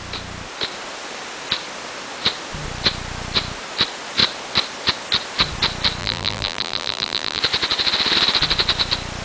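Male ruffed grouse drumming on a log: slow, separate wing-beat thumps that speed up steadily and run together into a rapid whir, stopping suddenly about eight and a half seconds in.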